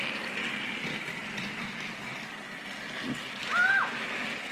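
Battery-powered Thomas & Friends Trackmaster toy trains running on plastic track with a steady whirring. About four seconds in, a short high call rises and falls.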